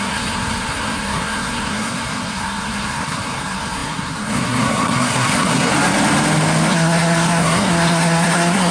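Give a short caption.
John Deere 8R-series tractor diesel engines running under load, pulling mounted reversible ploughs through the soil.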